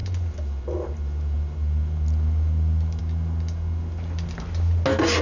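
Scattered light clicks, then about five seconds in a short loud clatter of cookware as a pan and serving utensil are handled. A steady low hum runs underneath.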